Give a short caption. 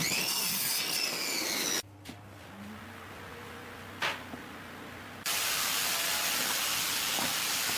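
Woodworking power tools.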